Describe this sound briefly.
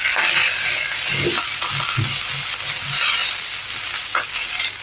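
Leftover cooked rice sizzling in hot oil in a speckled stone-coated nonstick frying pan as a spatula stirs and tosses it, with steady scraping and a few louder knocks of the spatula against the pan.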